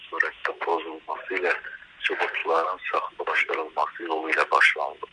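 Speech only: a man talking steadily in Azerbaijani, heard through a narrow, telephone-quality recording.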